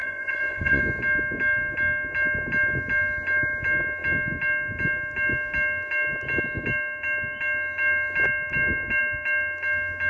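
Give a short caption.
A railway level-crossing warning bell rings on and on in a fast, even rhythm. Its ringing is high and metallic, and it sounds while the crossing lights flash for a stopped passenger train.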